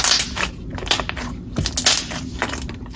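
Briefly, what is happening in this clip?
Thick, chewy putty-like slime being squeezed, pressed flat and stretched by hand, making many small sticky clicks and pops.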